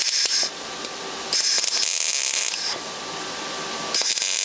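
Stahlwerk MIG 175 ST IGBT welder laying three short bursts of arc onto a thin sheet-steel patch panel, each a crackling hiss that starts and stops sharply, the longest about a second and a half in the middle. The welder is running cleanly now that its current has been turned up.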